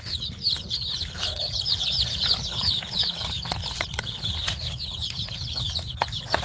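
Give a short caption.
A brood of baby chicks peeping continuously.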